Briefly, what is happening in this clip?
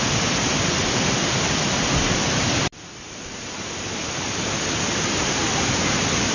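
Water rushing steadily down the terraced cascades of Kaparkan Falls.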